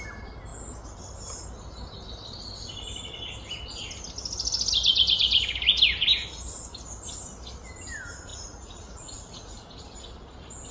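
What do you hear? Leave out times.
Outdoor birdsong.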